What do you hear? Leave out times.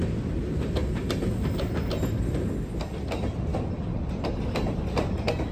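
A freight train passing close by, led by diesel locomotives.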